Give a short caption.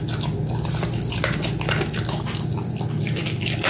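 An Alaskan Malamute crunching and chewing chicken feet, with irregular sharp cracks of bone between his teeth, over a steady low hum.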